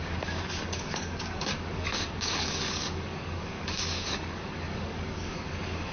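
Paint being sprayed in a few short hissing bursts, the longest about two seconds in and another about three and a half seconds in, with light clicks between and a steady low hum underneath.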